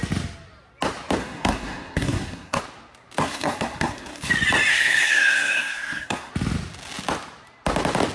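Consumer fireworks going off: repeated booms and sharp bangs, a falling whistle about four and a half seconds in, and a quick run of crackling near the end.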